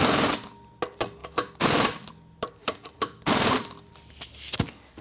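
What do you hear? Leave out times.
Pneumatic impact wrench running in several short bursts, driving in and tightening the wheel bolts of a car's front wheel, with sharp clicks and knocks between the runs.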